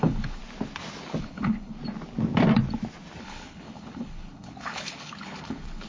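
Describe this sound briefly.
Close handling noise as a just-caught speckled trout is fought, lifted and held on the line.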